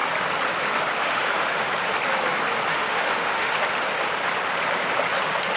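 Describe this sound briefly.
Shallow rocky forest stream flowing steadily over stones.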